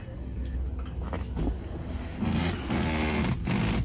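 Front bucket seat back being unlatched and tipped forward: a few clicks of the seat-back latch, then a drawn-out creak of the vinyl upholstery over a steady low hum.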